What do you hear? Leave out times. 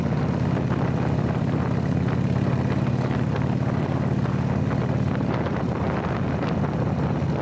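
Harley-Davidson Sportster V-twin engine running steadily at cruising speed under way, heard from the bike itself.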